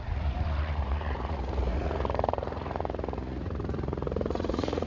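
A rally car's turbocharged four-cylinder engine approaching at speed, its revs climbing and dropping through gear changes over a steady low drone. The sound fades in at the start.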